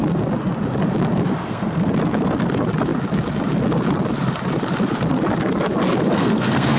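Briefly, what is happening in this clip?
Chevy 350 small-block V8 of a 1950 Chevrolet Fleetline running as the car drives past.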